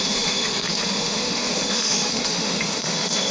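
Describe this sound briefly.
Hot oil sizzling and bubbling steadily as battered tofu croquettes deep-fry in a small aluminium camping pot. Now and then metal tongs click against the pot.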